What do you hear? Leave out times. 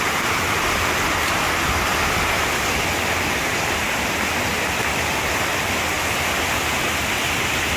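Steady rushing of a rocky forest stream and small waterfall cascading in white water.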